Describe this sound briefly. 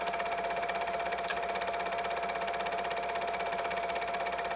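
Double 8mm film projector running: a steady motor whir with one constant tone, and a few faint clicks.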